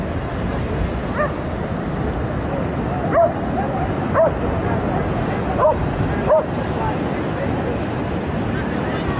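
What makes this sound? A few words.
dog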